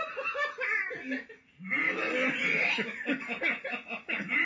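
People laughing in two spells of rapid, pulsing chuckles, with a short break about one and a half seconds in.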